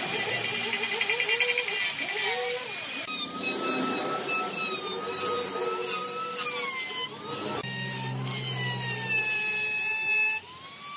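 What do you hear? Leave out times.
Electric power-carving tools on hardwood, an angle grinder with an abrasive disc and a die grinder, whining at high speed, the pitch dipping and recovering as they bite into the wood, with several abrupt breaks.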